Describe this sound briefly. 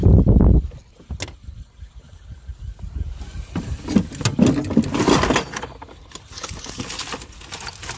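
Close handling noise.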